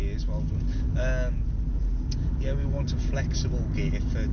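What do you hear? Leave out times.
Steady low rumble of a car's engine and tyres heard from inside the cabin while driving on the road.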